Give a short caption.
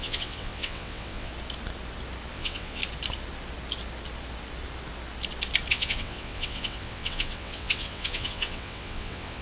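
Computer keyboard typing in quick bursts of keystrokes with short pauses between them, over a faint steady low hum.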